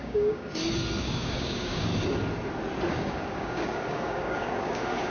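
Seoul Subway Line 5 car doors opening, a sudden rush of hiss about a second in after a few short tones, then the steady noise of the standing train.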